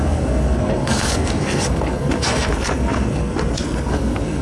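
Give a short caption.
Close-up eating sounds of a person chewing a bite of gimbap, with scattered small clicks and crackles over a steady low hum.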